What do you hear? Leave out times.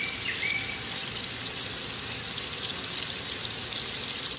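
Hot oil sizzling steadily as food fries.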